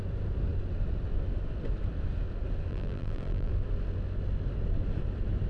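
Motorcycle ride: steady engine and road noise with wind buffeting the microphone.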